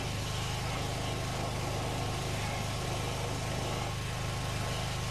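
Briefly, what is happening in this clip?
Drain jetting machine's engine running steadily while its high-pressure hose jets the drain, with a constant hiss of water over the engine hum.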